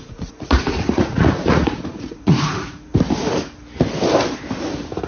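Cardboard boxes handled by hand: a shoebox pulled out of a corrugated shipping carton and set down, with scraping and rustling and several sharp knocks.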